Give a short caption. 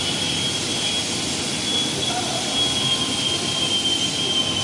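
Bridge polishing machine's spinning polishing head grinding across a wet stone slab: a steady, even grinding hiss with a thin high whine held throughout.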